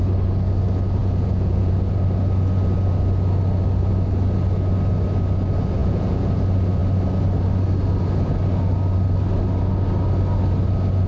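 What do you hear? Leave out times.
Cabin sound of a single-engine Cessna Caravan turboprop going to takeoff power.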